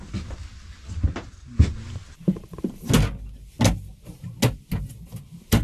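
Travel trailer cabinet and closet doors being opened and shut by hand: a series of knocks and clicks, about half a dozen, spaced through the stretch.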